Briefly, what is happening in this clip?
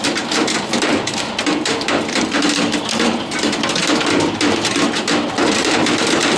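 Heavy rain and hail pelting a window, a dense, continuous clatter of hard little impacts on the glass.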